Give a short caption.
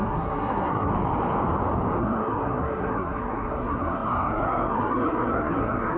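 Wind rushing over a handlebar-mounted action camera's microphone on a moving bicycle, with road noise and traffic.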